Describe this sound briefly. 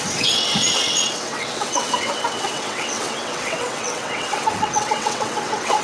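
Backyard chickens calling.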